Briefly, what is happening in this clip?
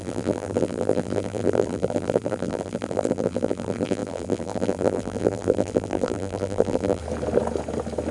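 Liquid bubbling continuously, a light, dense patter of small bubbles that stays even throughout.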